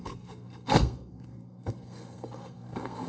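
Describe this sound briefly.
Scissors scraping and cutting at packing tape on a cardboard shipping box, with the box being handled and set down on a table: irregular scrapes and sharp knocks.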